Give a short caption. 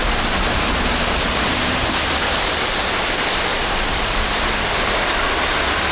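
Steady rushing of breaking waves and churning white water in rough inlet seas, with no clear engine note.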